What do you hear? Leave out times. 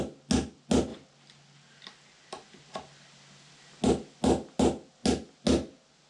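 Hammer striking an eyelet setting tool to fix eyelets into a sail.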